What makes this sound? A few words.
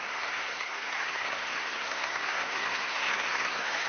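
audience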